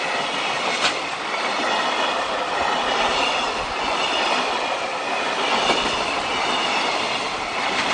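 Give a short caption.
Freight train of container flat wagons rolling past close by, the wheels clattering steadily over the rail joints.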